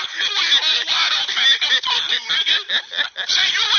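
Several people's voices shouting and talking over one another through a voice-chat connection, too jumbled to make out words.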